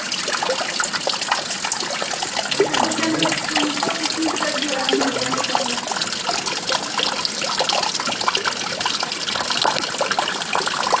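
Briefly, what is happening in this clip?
Steady trickle of running water.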